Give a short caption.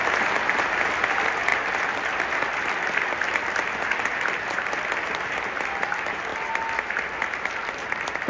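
A large stadium crowd applauding steadily.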